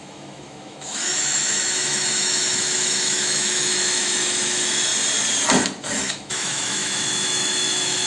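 Cordless drill running steadily as it bores a hole into the side of a table saw's housing, starting about half a second in. Past the middle there is a sharp knock and the drill cuts out briefly twice before running on.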